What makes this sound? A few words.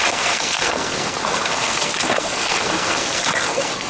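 rowboat oars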